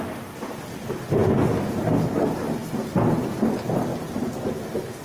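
Thunderstorm: rolling thunder over steady rain, with two loud peals about two seconds apart, each rumbling away.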